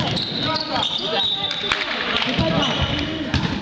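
Indoor basketball game: the ball bouncing on the hall floor, sneakers squeaking and players' feet running on the court, with voices calling out in the echoing gym.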